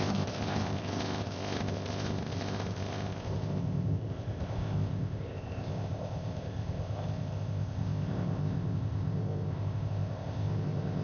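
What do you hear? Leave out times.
Monster truck engines running and revving hard, the pitch rising and falling throughout.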